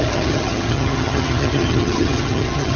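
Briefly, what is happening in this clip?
Steady low rumbling room noise with no distinct events.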